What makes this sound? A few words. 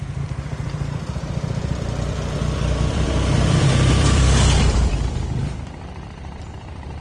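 motorcycle engine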